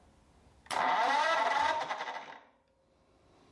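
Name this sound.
starter motor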